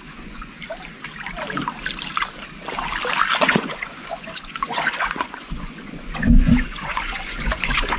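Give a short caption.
Steady high-pitched drone of night insects along a stream, with faint trickling water and scattered small ticks and rustles.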